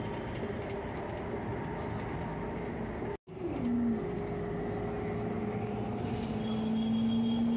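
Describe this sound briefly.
Interior of a moving city bus: steady engine and road noise with a high whine holding steady.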